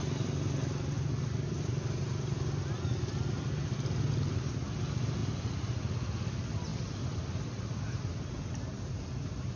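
A steady low rumbling noise with a hiss above it, even in level throughout.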